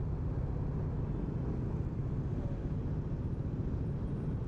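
Steady rush of wind noise over the microphone on a moving motorcycle, with the engine's low, even running sound underneath at cruising speed.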